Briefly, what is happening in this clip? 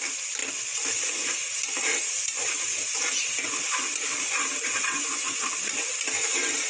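Chopped tomatoes sizzling in hot oil in an aluminium pressure cooker, a steady frying hiss, with a steel spoon stirring and scraping the pan bottom now and then.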